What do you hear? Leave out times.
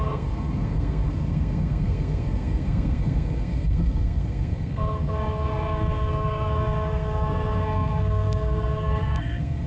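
A vehicle horn held in long steady blasts.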